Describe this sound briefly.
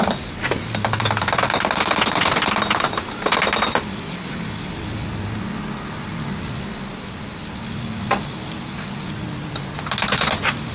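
Sharp metal clicks and taps with several stretches of gritty scraping, as small hand tools and pins work at a sand mold in a metal flask to loosen and lift out the pattern and its plastic gating pieces.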